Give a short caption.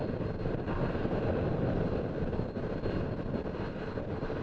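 Boeing 787-8 Dreamliner's jet engines on final approach and landing.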